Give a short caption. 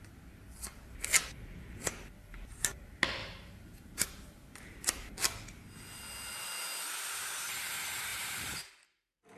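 A few sharp taps and knocks.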